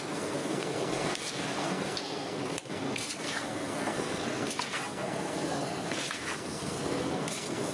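Long metal spatula scraping and knocking against a large iron kadai as batter-fried fish pieces are tossed in masala, a sharp scrape or clink every second or so over a steady hiss.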